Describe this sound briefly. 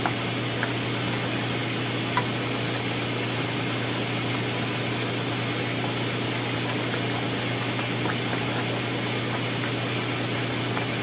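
Steady hiss of a pot of red lentils simmering on the stove over a low hum, with a few faint taps of a masher against the pot as the cooked lentils are mashed.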